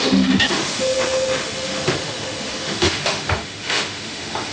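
Commercial restaurant kitchen during service: a steady hiss, like food sizzling or steam, with several sharp clanks of pans and utensils in the second half.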